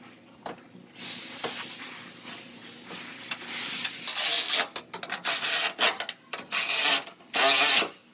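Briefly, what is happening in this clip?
Hand tools working on car door hinges and sheet metal.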